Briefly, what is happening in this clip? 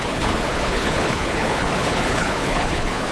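A-10 Thunderbolt II's twin TF34 turbofan engines giving a loud, steady roar as the jet passes overhead.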